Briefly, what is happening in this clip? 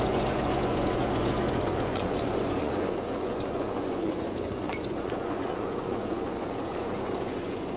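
Ford 8N tractor's four-cylinder flathead engine running steadily while it tows a heavily loaded firewood trailer.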